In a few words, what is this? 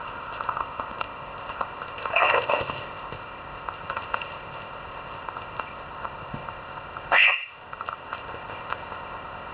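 puppy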